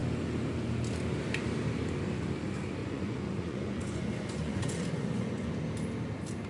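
A steady low rumble with scattered sharp metal clicks, as tongs and utensils knock against a steaming noodle-boiling pot.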